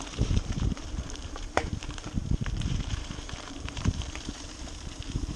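Mountain bike rolling along a gravel trail: tyres crunching over the loose surface with scattered clicks and rattles. A gusty low rumble of wind buffets the microphone.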